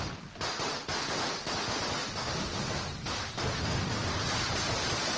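A string of firecrackers going off in a long, dense, rapid crackle.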